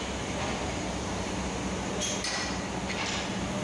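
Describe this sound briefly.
Steady mechanical hum with a low drone, broken by a few short metallic clinks.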